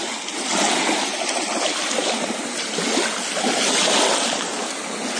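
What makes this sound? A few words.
sea waves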